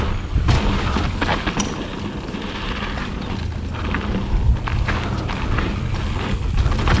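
Mountain bike riding a packed-dirt jump trail: wind buffeting the microphone as a low rumble, with tyre noise and scattered clicks and knocks from the bike over the bumps.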